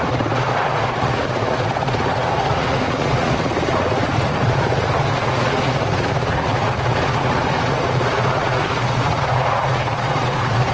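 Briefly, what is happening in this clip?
Steady, unbroken engine drone with a constant low hum underneath.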